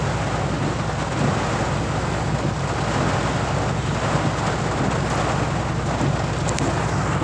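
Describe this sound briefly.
Rain pattering on a pickup truck's roof and windshield, heard from inside the cab as a steady hiss over a low steady hum, with a few sharp ticks from single drops.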